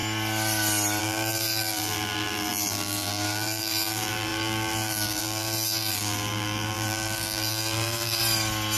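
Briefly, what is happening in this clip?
Brush cutter engine running steadily at high speed with a 12-inch circular saw blade cutting grass, its pitch wavering slightly under load.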